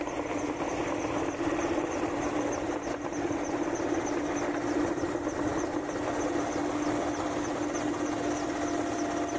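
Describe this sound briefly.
Helicopter engines and rotor heard from inside the cabin: a loud, steady drone.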